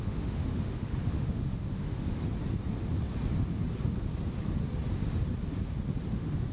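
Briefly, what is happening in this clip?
Steady low rumble of a car driving along a highway: road and wind noise, even and unbroken throughout.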